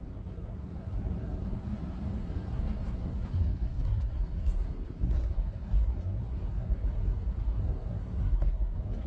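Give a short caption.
Tigercat log loader's diesel engine running under load, heard from inside the cab, as the hydraulic boom and grapple load logs onto a truck. A faint wavering whine comes and goes, with scattered light knocks from the logs and grapple.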